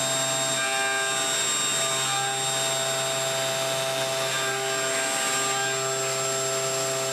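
Deckel Maho DMC635V CNC machining centre milling under flood coolant. The spindle and cutter give a steady whine of several tones over the hiss of the coolant spray, and the tones shift slightly about half a second in and again about four and a half seconds in.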